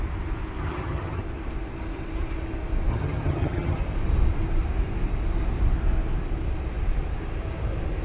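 Boeing 777-300ER on final approach, its two GE90-115B turbofans heard as a steady low rumble with a faint hum.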